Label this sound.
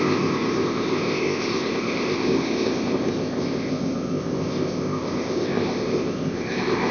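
propane torch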